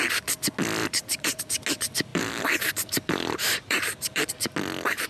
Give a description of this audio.
Wollankstraße 57A-D, Berlin - 'Beatbox Battle' von Toni und Roberto. Mitten in der Aufnahme wurde ich von Roberto, Toni und Tyson aufgegabelt, drei Jungs aus der Nachbarschaft. Wie sich herausstellte, waren zumindest zwei von ihnen äußerst talenierte Beatbox Artists, die sich angesichts des Mikrophons sofort in einen 'Beatbox Battle' stürzten. Wollankstraße 57A-D, Berlin - Beatbox battle by Toni and Roberto. In the course of recording I was interrupted by Roberto, Toni and Tyson, three teenagers from the neigbourhood. Two of them turned out to be astonishingly skilled beat box artists who immediately engaged in a 'beatbox battle'. [Hi-MD-recorder Sony MZ-NH900 with external microphone Beyerdynamic MCE 82]